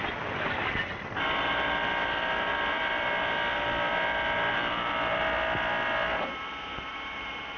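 Electric angle grinder running with a steady whine as it grinds metal, starting about a second in and stopping about six seconds in. A rougher, noisier sound comes just before it.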